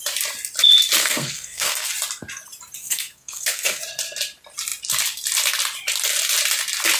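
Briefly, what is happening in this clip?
Thin plastic bag crinkling in irregular bursts as it is squeezed and worked by hand around an egg coated in paint.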